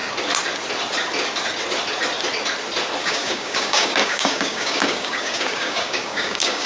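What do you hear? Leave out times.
Scattered small clicks and taps from fingers handling a Poljot Signal wristwatch.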